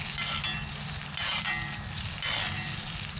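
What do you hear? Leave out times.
A utensil scraping and stirring in a cast iron skillet of butter, with frying.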